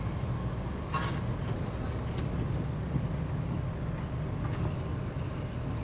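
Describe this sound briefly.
Steady low engine rumble on a ferry's vehicle deck, with a few faint clicks and knocks.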